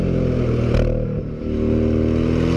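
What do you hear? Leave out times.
Porsche sports car's engine and exhaust under hard acceleration, the pitch climbing through each gear and dropping sharply at every gear change, several times over, with wind and road noise beneath.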